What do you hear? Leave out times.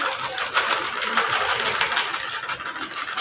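Plastic bag of wheat flour crinkling as it is handled and tipped to pour flour into a measuring cup, a fast run of faint crackles.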